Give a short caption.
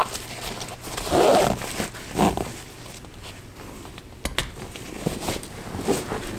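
Hiking boots being put on and laced: rustling of laces, fabric and the boot's pull tab.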